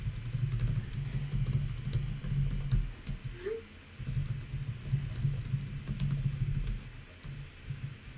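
Fast typing on a computer keyboard, a quick run of key clicks in two bursts with a pause of about a second between them. In the pause, just before four seconds in, there is a faint short rising chirp as a text message is sent.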